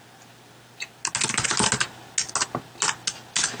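Typing on a computer keyboard: after a second of quiet comes a quick run of keystrokes, then a few scattered single keypresses.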